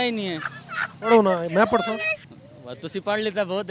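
A man laughing in three bursts, each about a second long.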